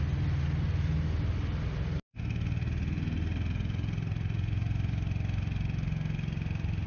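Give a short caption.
Steady low rumble of movement along a road.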